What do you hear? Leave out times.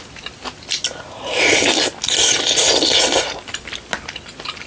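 A person eating close to the microphone: chewing and crunching with many small mouth clicks.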